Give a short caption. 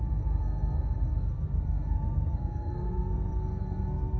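Road and engine rumble heard inside a moving car, steady throughout.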